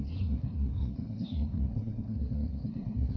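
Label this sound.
motor hum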